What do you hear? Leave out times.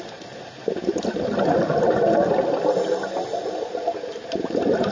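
Scuba diver breathing underwater through a regulator.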